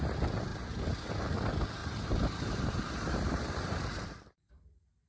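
Wind buffeting the camera's microphone on a moving motorcycle, a loud, steady rush with a rumbling low end. It cuts off suddenly about four and a half seconds in.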